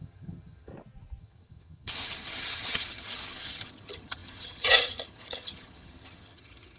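A backpacking gas canister stove hissing under a metal pot, with a utensil clinking against the pot, the loudest a sharp clank about four and a half seconds in.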